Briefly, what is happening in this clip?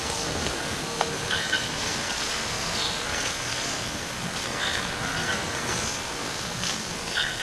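Tropical rainforest ambience.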